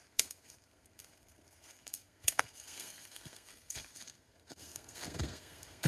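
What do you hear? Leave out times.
A few scattered sharp clicks and crackles.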